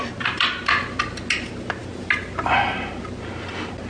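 Sharp metallic clicks and clinks of drum brake shoes and their springs knocking against a powder-coated brake backplate as they are forced into place by hand, with a short scrape near the end. The shoes won't seat over a tab because the powder coat is in the way.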